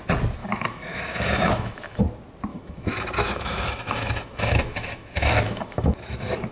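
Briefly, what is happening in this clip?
Hand carving gouge cutting into a maple plate in short strokes, each shearing off a curled shaving with a crisp scraping sound.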